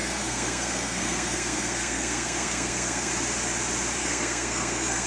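Steady mechanical drone of a running engine, with a constant low hum underneath, holding an even level throughout.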